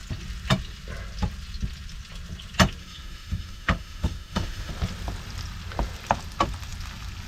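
Eggs and chopped wild kiriş greens sizzling in a frying pan while being stirred, the utensil tapping and scraping against the pan at irregular moments, with the sharpest tap about two and a half seconds in.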